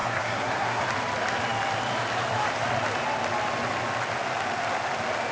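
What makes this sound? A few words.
applause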